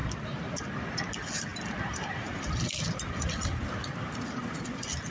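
Birds pecking and cracking sunflower seeds on a wooden feeder table: scattered small clicks and taps, with one brief sharp high sound about two and a half seconds in, over a steady low background rumble.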